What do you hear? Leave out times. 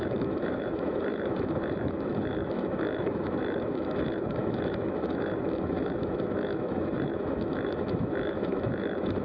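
Steady wind rushing over the action camera's microphone.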